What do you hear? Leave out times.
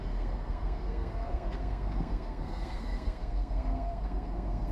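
Steady low rumble of trains standing at the station platforms.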